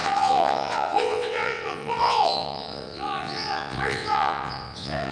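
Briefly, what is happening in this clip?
Basketball game in a large echoing gym: a basketball dribbled on the hardwood court and sneakers squeaking on the floor, with voices calling out across the hall.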